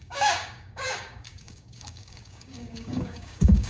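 A greyhound rummaging at a toy on its padded dog bed: two short rustling bursts about half a second and a second in, then a heavy low thump near the end as it drops its front onto the bed.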